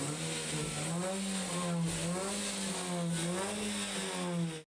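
Toyota Calya's engine running at raised revs through a 'racing' exhaust, the stock muffler replaced by a straight pipe to a rear Zigen muffler; the note rises and wavers as the throttle is blipped. It cuts off suddenly near the end.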